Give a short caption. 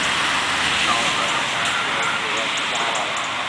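Open-air background noise, a steady hiss, with faint voices talking at a distance now and then.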